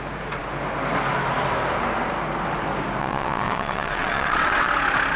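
City street traffic: a steady noise of passing cars that grows louder about a second in and is loudest about four and a half seconds in.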